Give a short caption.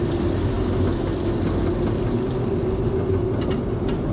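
Theme-park ride vehicle running on its rails.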